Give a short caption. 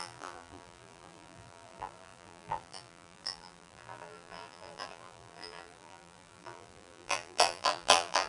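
Scattered light metal clinks of hand tools.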